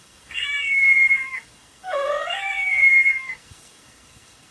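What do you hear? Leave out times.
A Persian cat meowing over and over, calling out to another cat: about ten calls, some short and some long and drawn out.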